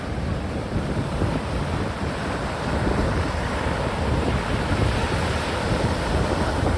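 Strong wind buffeting the microphone over choppy water and small waves breaking at the shoreline, with a louder rush of surf near the end.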